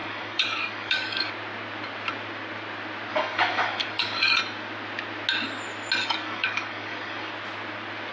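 Metal spoon clinking against a ceramic soup bowl in a string of sharp, separate clinks, mixed with slurps of the broth, with a steady low hum underneath.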